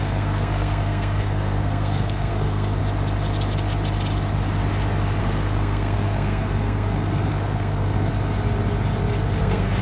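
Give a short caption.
Hot air rework station blowing with its heater off, a steady hum with a hiss of air, used to dry a freshly washed phone motherboard.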